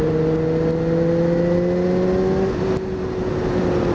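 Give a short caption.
A Kawasaki ZZR600 sportbike's inline-four engine running at cruising speed under the rider, over steady wind and road noise.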